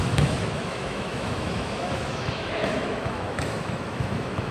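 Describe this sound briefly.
Volleyballs being spiked in warm-up.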